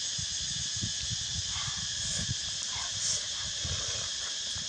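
Steady, high-pitched chorus of insects such as crickets or cicadas, with uneven low rumble from wind on the microphone.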